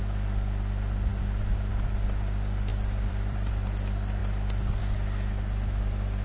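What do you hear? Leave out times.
Typing on a computer keyboard: scattered keystrokes at an uneven pace, over a steady low electrical hum.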